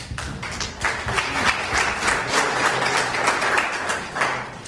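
Audience applauding: many people clapping, building up about a second in and tailing off near the end.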